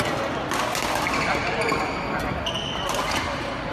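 Badminton rally: sharp hits of rackets on the shuttlecock, a cluster about a second in and another near three seconds, with shoes squeaking on the court floor in between.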